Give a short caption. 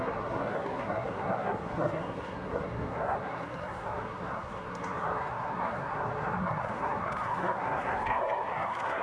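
Jet noise from a BAE Hawk T1's Adour turbofan as the display jet flies past: a steady, loud rushing drone with no sharp rise or fall.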